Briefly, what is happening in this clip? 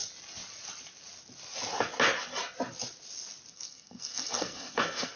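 Kitchen knife slicing peeled raw pumpkin into thin strips on a cutting board: irregular crunching cuts, with the blade knocking on the board.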